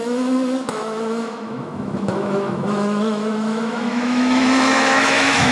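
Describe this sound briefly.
Peugeot 106 rally cars' four-cylinder engines at full throttle on a tarmac stage, several cars one after another, revs climbing and dropping with gear changes and lifts through the bends.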